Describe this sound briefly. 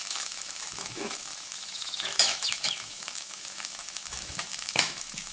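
Food sizzling in hot oil in a pan, a steady hiss broken by scattered sharp clicks and knocks, as of a utensil touching the pan.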